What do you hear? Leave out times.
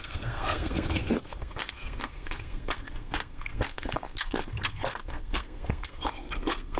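Close-up chewing of yogurt full of passion fruit seeds and black sesame, the seeds crunching in a dense, crisp run of crackling clicks. Now and then a plastic spoon scrapes in the plastic bowl.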